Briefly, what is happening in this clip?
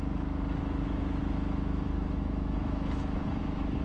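A fishing boat's engine running at a steady speed: a constant low hum that does not rise or fall.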